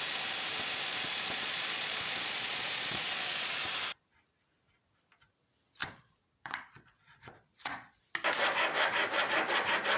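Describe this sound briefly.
Wood being sanded and rubbed by hand in separate bursts.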